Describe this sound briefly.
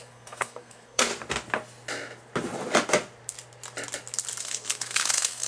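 A box of trading cards being opened and the cards unwrapped and handled.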